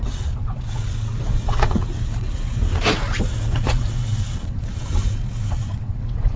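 Low wind and water noise on a small boat, with a thin high whir that comes and goes in stretches of a second or more: a baitcasting reel being cranked as a hooked fish is fought. A few light knocks sound in the middle.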